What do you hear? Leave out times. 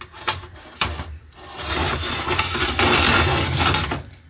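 Kitchen clatter of pots, pans and utensils at the stove.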